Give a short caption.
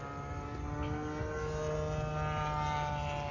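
A propeller aircraft's engine running as it passes.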